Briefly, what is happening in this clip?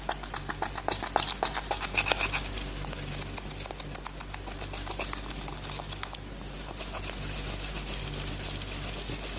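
Metal spatula scraping and crushing pressed eyeshadow in its palette pans: an irregular gritty scratching and crumbling.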